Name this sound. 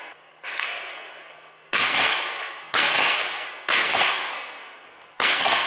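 gunshot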